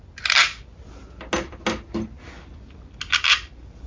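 Small steel screws being worked out of a plastic battery pack's case by hand and dropped onto a wooden workbench: about six short light clicks and taps, the loudest about half a second in.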